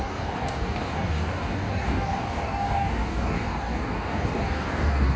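Steady street traffic noise from cars on the road, with a low rumble.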